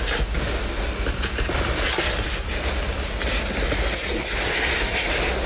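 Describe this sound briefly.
Hands handling an inflatable goose decoy: rustling and rubbing of its shell with scattered light clicks and knocks.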